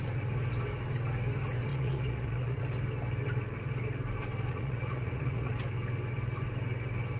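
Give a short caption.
Pickling brine of vinegar and vegetables simmering in a pot, with faint bubbling and scattered small pops over a steady low hum.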